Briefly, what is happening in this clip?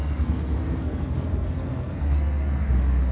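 Road traffic noise: a steady, low rumble without distinct events.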